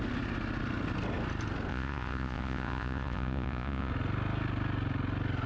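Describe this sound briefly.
KTM 525 EXC dirt bike's single-cylinder four-stroke engine under way in sand, its pitch rising and falling again and again as the rider opens and closes the throttle through the turns.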